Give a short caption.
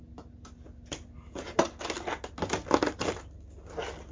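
Clear plastic figure packaging handled and its tape slit with a small knife.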